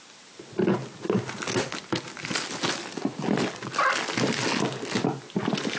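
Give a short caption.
A cardboard moisture-absorber box being handled and unpacked.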